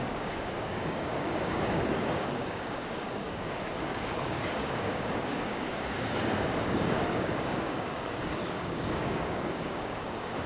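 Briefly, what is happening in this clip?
Mediterranean surf.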